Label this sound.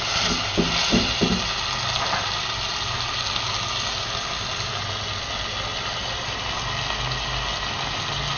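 frying food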